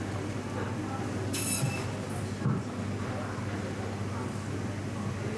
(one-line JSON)
{"title": "Baltijaam meat market sounds 2, Tallinn", "date": "2011-04-19 14:30:00", "description": "sounds of the Baltijaam meat market", "latitude": "59.44", "longitude": "24.73", "altitude": "18", "timezone": "Europe/Tallinn"}